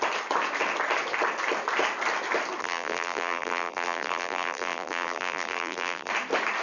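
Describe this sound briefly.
A small audience applauding steadily, many hands clapping close together.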